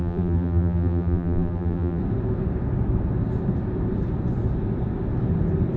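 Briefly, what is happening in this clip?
Steady low road and engine noise inside the cabin of a moving car.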